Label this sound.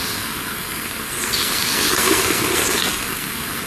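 bird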